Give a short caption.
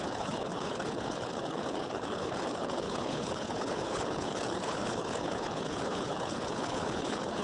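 Steady rush of wind and road noise from a car driving at speed alongside the train.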